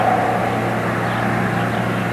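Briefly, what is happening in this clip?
A motor vehicle's engine running steadily.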